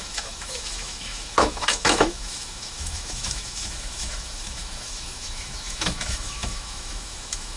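Hands scrubbing a truck's steering wheel with a rag: a quick run of four sharp knocks about one and a half seconds in, then a few fainter taps near six seconds.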